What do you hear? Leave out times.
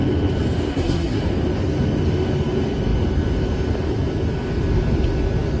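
Tram running, heard from inside the car: a steady rumble of the wheels on the rails.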